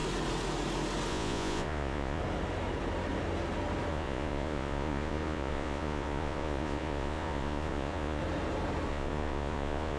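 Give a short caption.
Farm tractor engine running steadily.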